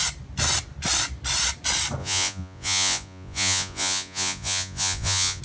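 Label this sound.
spray can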